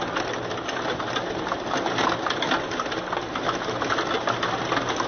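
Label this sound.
hail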